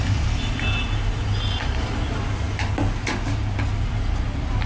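A few light clicks of a serving spoon against a plate and a roasted papad as chopped vegetable topping is spooned on, over a steady low hum.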